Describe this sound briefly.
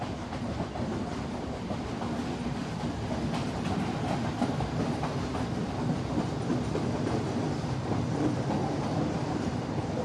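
Passenger train running, heard from inside the carriage.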